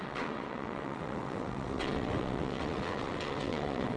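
Three-story steel braced frame shaking on a large shake table under simulated earthquake motion: a loud, steady rattling rumble with repeated sharp bangs and knocks, heavier and deeper from about two seconds in.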